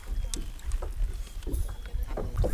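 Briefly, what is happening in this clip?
Kayak paddle knocking and scraping against the kayak.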